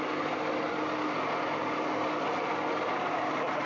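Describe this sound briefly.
Jet ski engine running steadily at high revs to pump water up the hose of a water jetpack, with the rush of the jetpack's water jets.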